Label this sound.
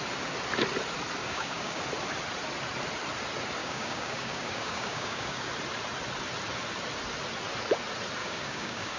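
stream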